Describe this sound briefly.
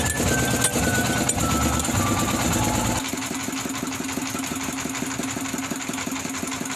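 A fishing boat's engine running with a rapid, steady knock.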